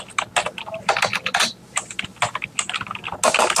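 Computer keyboard typing: a run of quick, unevenly spaced keystrokes as a short phrase is typed.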